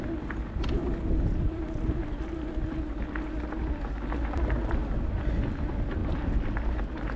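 Wind buffeting the microphone during a ride on an electric mountain bike, a steady low rumble, with a steady hum from the bike's motor and scattered small clicks.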